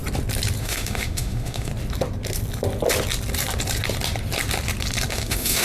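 Foil wrapper of a 1996-97 Topps Finest basketball card pack being peeled and torn open by hand, crinkling and crackling. The crinkling is louder near the end.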